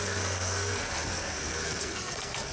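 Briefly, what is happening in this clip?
Toyota Land Cruiser's engine running at low speed as it climbs the steep bank out of the river, under a steady hiss.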